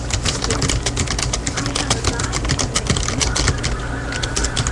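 Rapid, irregular keystrokes on a computer keyboard as a short chat message is typed, stopping near the end, over a steady low hum.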